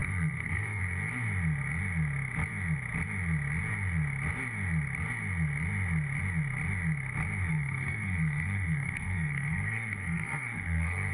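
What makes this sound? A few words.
motorcycle engine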